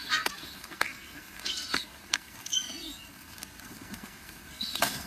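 A plastic pet carrier's latches and lid clicking and knocking as it is opened by hand, the loudest knock near the end. Short, high bird calls sound several times in between.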